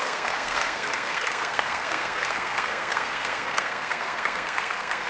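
Live audience applauding after a punchline: dense, steady clapping.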